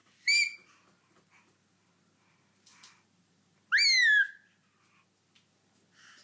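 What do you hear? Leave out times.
An 11-month-old baby giving high-pitched squeals. The first is long and runs on from a rising start.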